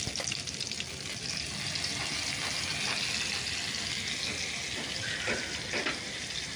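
Par-steamed cauliflower florets sizzling steadily as they fry in hot oil in a kadai, with a few clicks and knocks, the loudest about six seconds in.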